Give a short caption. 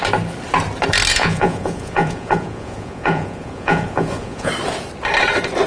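Ratchet clicking and metal clinks from an O2 sensor socket as a new downstream oxygen sensor is tightened into the exhaust pipe. The clicks come irregularly, in short runs.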